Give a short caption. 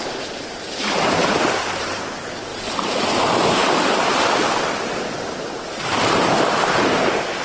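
Small waves breaking and washing up over a pebble beach.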